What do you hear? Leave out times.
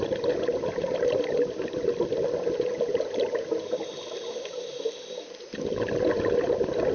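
Scuba regulator breathing underwater: a short hissing inhale through the regulator.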